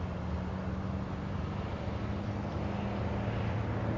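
Baldwin 2-8-2 steam locomotive moving slowly away, a steady low rumble and hum with no distinct exhaust beats.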